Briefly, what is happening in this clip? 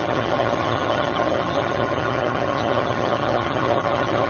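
Metal lathe running steadily while it turns down a nut held in its chuck, with a steady hum and tones.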